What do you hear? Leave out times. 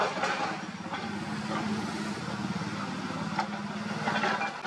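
Hyundai 220 hydraulic excavator's diesel engine running steadily while it digs, with sharp knocks and scrapes of the bucket against rock and earth several times.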